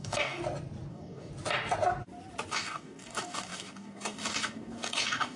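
Kitchen knife chopping fresh okra into rounds on a wooden cutting board: irregular taps of the blade striking the board, coming faster near the end.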